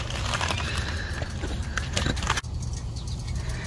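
Handling noise from a phone being set down at ground level: faint scrapes and small knocks against the microphone, which quieten about two-thirds of the way in as it settles.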